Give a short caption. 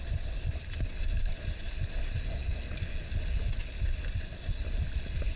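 Mountain bike descending fast on a rough dirt trail: wind buffeting the microphone with a constant low rumble, and the bike rattling and knocking over bumps.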